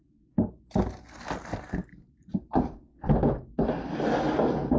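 Handling noise from a camera being moved about: a string of thumps and knocks, the loudest about three seconds in, with two stretches of rustling between them.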